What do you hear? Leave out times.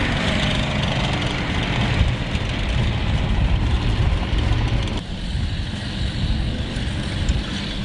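WWII armoured vehicles, a tank and a half-track, roaring past over a dusty dirt track: a heavy engine rumble whose pitch rises and falls as they speed up and slow down, with a rough clatter over it.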